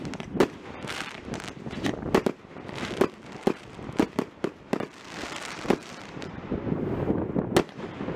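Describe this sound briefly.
Aerial fireworks bursting overhead: a long irregular run of sharp bangs, some single and loud, others in quick clusters of small pops, over a steady rumbling hiss.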